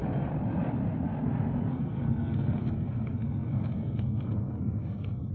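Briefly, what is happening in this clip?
A steady low rumble that slowly fades.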